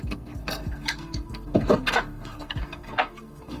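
Thumb screws on a PC case's power supply mounting frame being undone and the metal frame lifted away: a scattered series of small clicks and ticks, a few sharper ones around one to two seconds in.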